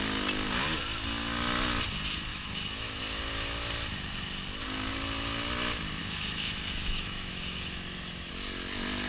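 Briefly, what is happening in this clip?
Honda CRF250R dirt bike's single-cylinder four-stroke engine running under way on a trail, revving up and falling back again and again as the throttle is worked.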